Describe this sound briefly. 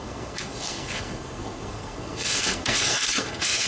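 Sheets of patterned paper sliding and rubbing against the cardstock page as hands shift them into place.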